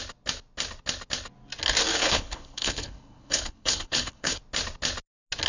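Manual typewriter keys striking one by one, about three a second, in two runs. Each run ends in a longer rattling carriage return, one about one and a half seconds in and one near the end.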